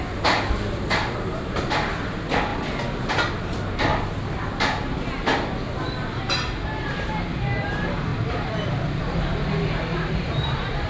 三重中央市場, New Taipei City - Walking in the market
Walking in the traditional market
New Taipei City, Taiwan, 23 April